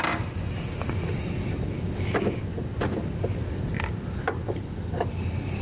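Scattered sharp metal clicks and clinks of hand tools and small nuts and hardware as an old snowplow motor solenoid is unbolted and lifted off a truck's inner fender, with a short rasp near the start. A steady low hum runs underneath.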